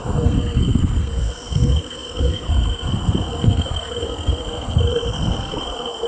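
Insects trilling steadily in a grassy field, with one high, even note that starts about half a second in and holds. Under it is a low, gusty rumble of wind buffeting the microphone.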